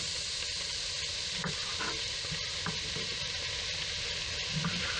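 Chopped vegetables (carrots, celery, onions, garlic) sautéing in a pan, a steady faint sizzle. A few short sharp clicks stand out over it, the loudest about a third of the way in and a small pair near the end.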